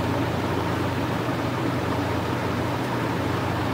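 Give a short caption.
Electric fan running steadily: an even whoosh with a low hum underneath.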